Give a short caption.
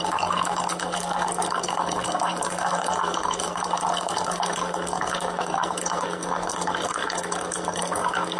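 Keurig K-Elite single-serve brewer dispensing 8 ounces of hot water on a water-only cycle: its pump hums steadily while a stream of water splashes into a ceramic mug.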